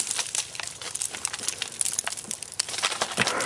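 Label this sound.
footsteps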